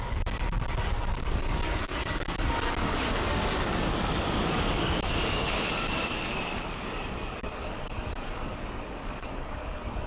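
Boeing 747-400 freighter's four jet engines at takeoff power, a loud rush with a high whine that drops slightly in pitch as it passes. It eases off a little in the second half.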